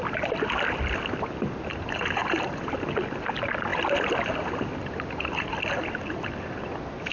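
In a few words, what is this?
canoe paddle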